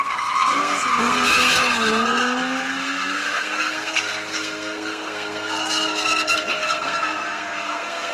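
BMW E30 coupe spinning: engine held high in the revs with tyres squealing continuously. The revs dip a second or two in, climb back, then hold steady.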